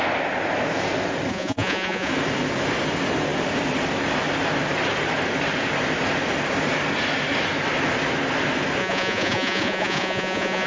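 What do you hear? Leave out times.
A CNC plasma pipe-cutting machine running: a steady, loud rushing and rumbling machine noise.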